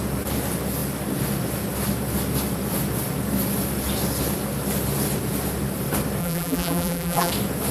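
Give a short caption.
A steady low mechanical hum, like a motor or fan running.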